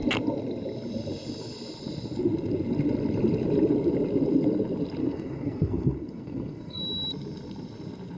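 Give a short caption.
A scuba diver's breathing heard underwater through the camera housing: a hiss on each inhale from the regulator.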